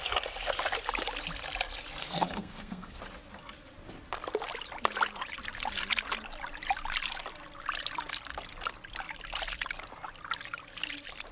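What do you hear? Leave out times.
Shrimp fritters sizzling and crackling in hot oil over a steady low rumble.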